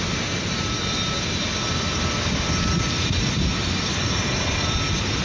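Steady low outdoor background rumble, with a couple of faint clicks a little past the middle.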